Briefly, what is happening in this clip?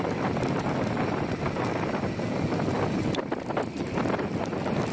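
Wind rushing over the microphone of a moving bicycle, mixed with tyre and road noise and many small clicks and rattles.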